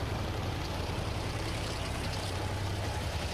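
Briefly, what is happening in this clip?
Freight train passing: wagons rolling over the rails, with the low, steady running of a heavy diesel engine underneath.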